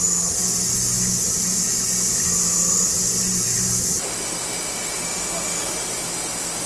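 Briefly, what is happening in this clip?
Tormach PCNC mill running a twist drill into an aluminium block: a steady spindle drone with a high hiss, its low tones dipping briefly a few times.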